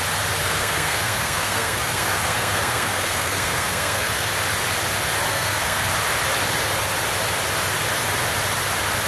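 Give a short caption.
Steady, even rushing hiss with no breaks or changes.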